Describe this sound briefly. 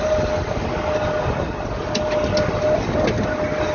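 Blackpool Boat Tram 600 running on its rails, heard from aboard: a steady rumble of wheels on track.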